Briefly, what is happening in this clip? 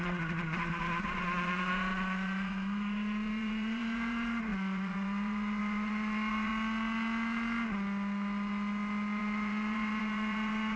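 Onboard sound of a road-racing kart's engine at full speed.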